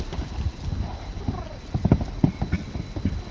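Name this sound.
horse hooves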